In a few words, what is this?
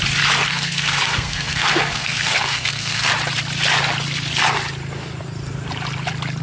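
water splashing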